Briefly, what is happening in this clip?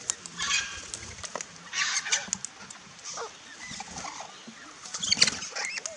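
A flock of rainbow lorikeets and king parrots calling at a feeder.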